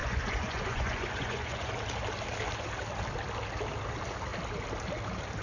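Creek water rushing steadily over rocks, running fast and high after heavy rain.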